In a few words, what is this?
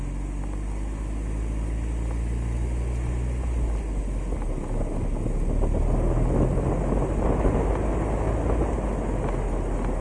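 car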